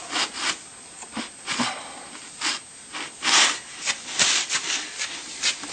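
Irregular short crunching and rustling noises, a few a second, with the longest and loudest about three seconds in.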